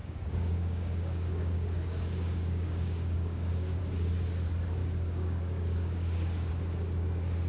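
Amazon riverboat's engine running with a steady, loud low drone that sets in about half a second in, over a hiss of wind and water.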